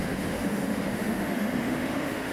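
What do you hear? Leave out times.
Radio-controlled model aircraft engine running on the ground: a steady rushing noise with a thin high whine that slowly rises and falls in pitch.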